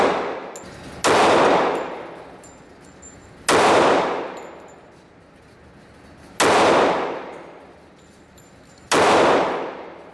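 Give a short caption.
Colt Commander 1911 pistol fired in slow, aimed single shots.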